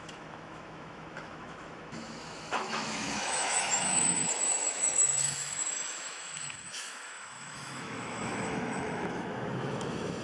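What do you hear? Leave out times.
Garbage trucks at work at the curb, their diesel engines running steadily.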